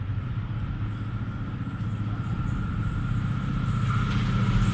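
Diesel-electric locomotive hauling a passenger train, approaching: a steady low engine drone that grows louder as it nears, with a faint high whine above it.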